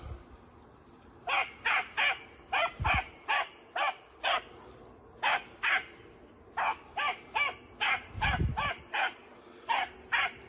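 Rabbit hound giving mouth while running a rabbit's track: about twenty short barks in irregular runs of two to four a second. A few low thumps come through as well.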